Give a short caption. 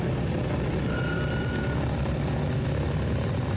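Boeing B-29 Superfortress's Wright R-3350 18-cylinder radial engines running at low power, propellers turning, in a steady heavy drone.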